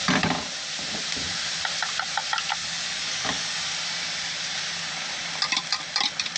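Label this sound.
frying pan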